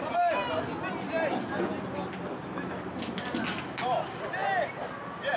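Indistinct voices calling out in short phrases, with a few sharp clicks about three to three and a half seconds in.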